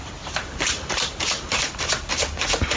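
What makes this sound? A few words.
playing cards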